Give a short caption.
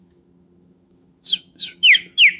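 Cockatiel calling in bouts.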